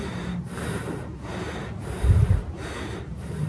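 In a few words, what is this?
breathing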